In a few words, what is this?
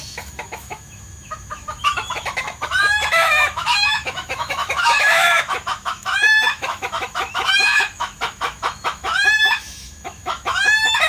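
chicken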